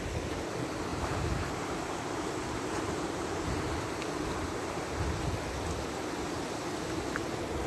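Steady rush of a rocky mountain creek running over rapids, with wind buffeting the microphone in uneven low gusts.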